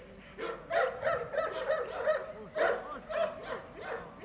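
Cane Corso barking at a training helper with a bite sleeve, in a fast run of barks about three a second.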